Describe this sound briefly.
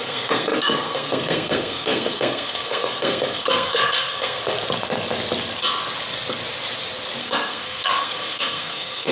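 A curry sizzles in a steel pot while a slotted steel spoon stirs it, the spoon knocking and scraping against the pot's sides and bottom again and again.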